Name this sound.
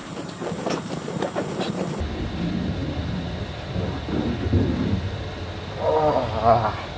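human voice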